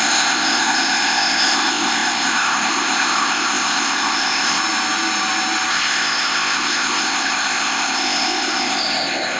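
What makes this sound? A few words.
vacuum cleaner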